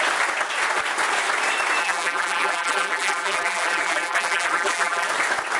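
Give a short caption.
Crowd applauding: a dense, steady clapping of many hands.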